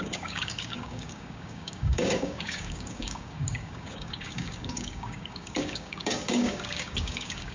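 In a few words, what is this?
sink water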